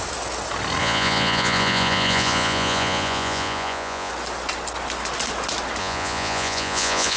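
A snared Siberian tiger growling: one sustained growl of about three seconds that swells and then fades. It is followed by scattered sharp snaps and clicks in the brush.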